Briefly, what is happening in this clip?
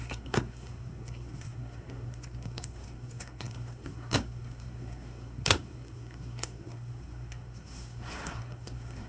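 Trading cards being handled on a table: scattered light clicks and taps, a few sharper ones, and a couple of brief soft rustles, over a low steady hum.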